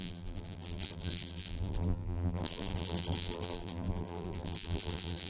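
Metallic jangling and clinking, in two runs with a short break about two seconds in, over a low rumble.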